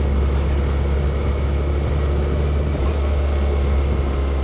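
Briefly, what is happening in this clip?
BMW K1100LT's liquid-cooled inline-four engine running steadily while the motorcycle cruises, with a steady low drone and a hiss of wind and road noise, heard from the bike itself.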